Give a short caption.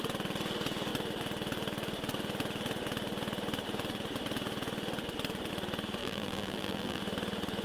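1967 Montgomery Ward Squire 10 garden tractor's engine running steadily as the tractor is driven, heard close up from the seat.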